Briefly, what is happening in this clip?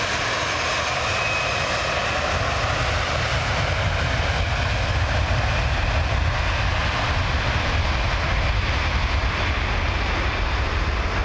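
Jet2 Airbus A330's twin jet engines spooling up to take-off power.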